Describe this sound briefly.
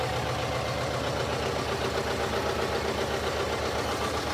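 John Deere tractor engine running steadily at idle, heard from the operator's seat, with an even firing beat.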